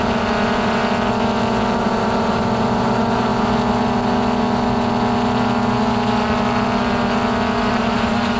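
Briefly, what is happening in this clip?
Hubsan X4 Pro H109S quadcopter's motors and propellers whirring steadily, heard close up through the drone's own onboard camera.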